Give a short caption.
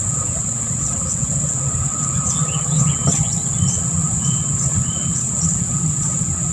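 Steady high-pitched drone of insects over the low rush of a fast-flowing flooded river.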